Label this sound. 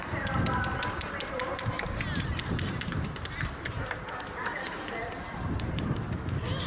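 wind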